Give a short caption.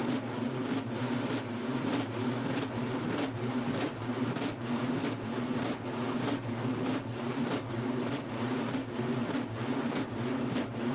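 A large ensemble of urumi drums (urumulu) playing together: a loud, dense, continuous din over a steady quick beat.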